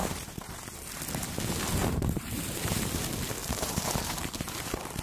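Two soft makeup brushes swept over a Blue Yeti microphone wrapped in plastic cling film, making close, uneven scratchy rustling and crinkling, with a sharper tick a little after one and a half seconds in.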